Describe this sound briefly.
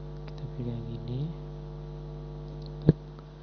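Steady electrical mains hum on the recording.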